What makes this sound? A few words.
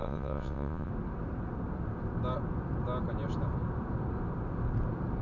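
car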